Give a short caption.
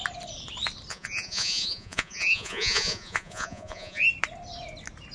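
A flock of house crows calling while feeding.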